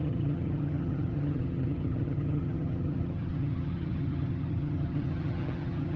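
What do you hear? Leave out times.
Kawasaki KZ750 motorcycle engine running at a steady cruising speed, its pitch holding even.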